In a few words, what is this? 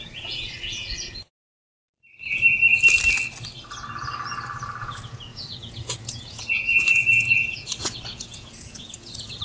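birds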